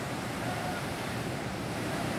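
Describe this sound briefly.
Large multi-tiered waterfall in heavy flow, muddy water pouring over broad rock ledges: a steady, loud rushing of falling water.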